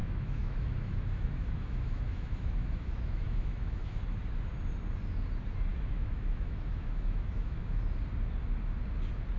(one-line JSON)
{"title": "康樂里, Zhongshan District - Sitting in the park", "date": "2014-02-06 14:02:00", "description": "Sitting in the park, Environmental sounds, Construction noise, Traffic Sound, Binaural recordings, Zoom H4n+ Soundman OKM II", "latitude": "25.05", "longitude": "121.52", "timezone": "Asia/Taipei"}